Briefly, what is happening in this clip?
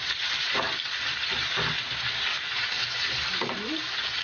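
Chopped tomatoes and onions sizzling steadily in a hot non-stick frying pan while a spatula stirs them, with scattered scrapes and knocks of the spatula against the pan.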